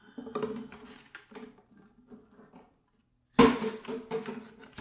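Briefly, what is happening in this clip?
Handling noise from a toy sonic screwdriver and its plastic and card packaging: several bursts of clicks, knocks and rustling.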